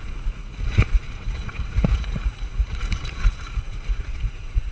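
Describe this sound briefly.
Mountain bike running fast down a rough dirt and rock trail: tyres rumbling over the ground, with frequent knocks and rattles from the bike as it hits bumps.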